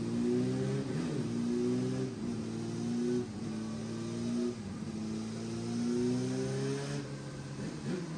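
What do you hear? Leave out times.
2005 Yamaha YZF-R6's inline-four engine with an aftermarket Lextek header and silencer, running hard on a chassis dyno.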